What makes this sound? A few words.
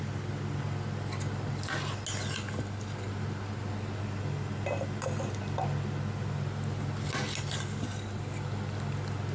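spoon and pot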